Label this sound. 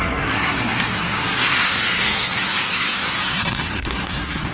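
jet airliner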